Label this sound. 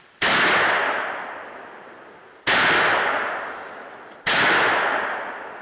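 rifle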